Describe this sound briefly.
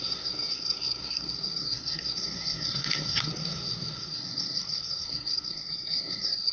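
Crickets chirping steadily in a fast, even pulse.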